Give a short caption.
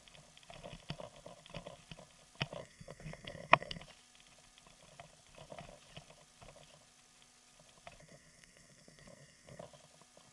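Bicycle rattling and clicking as it rolls over a bumpy dirt road, heard through its handlebar mount.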